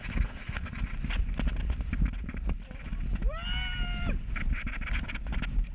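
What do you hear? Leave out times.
Rushing wind buffeting the microphone and water spray hissing as the towed inflatable skims across the sea at speed.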